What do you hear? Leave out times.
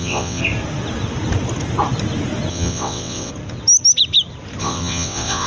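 Caged cinereous tit (gelatik batu) calling.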